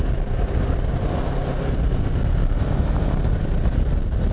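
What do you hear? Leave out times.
Riding noise from a Kawasaki Versys 650 on the move: wind rushing over the microphone with the parallel-twin engine running steadily underneath.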